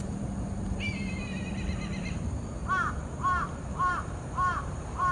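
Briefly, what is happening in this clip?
Birds calling in several bouts: runs of short repeated caw-like calls mixed with higher, wavering trilled calls.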